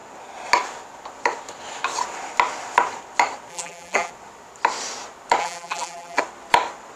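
Pestle pounding and grinding wet nixtamalized corn kernels in a metal mortar: irregular sharp knocks of the pestle about twice a second, with soft scraping and mashing between them.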